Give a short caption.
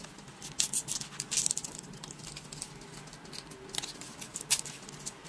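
Foam-board 3D puzzle pieces being handled and slotted together.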